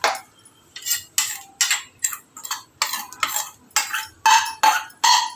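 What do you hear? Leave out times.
A steel spoon scraping and knocking against a stainless steel bowl as mashed amla is scraped out into the cooking pot: a quick, irregular run of metal clinks and scrapes.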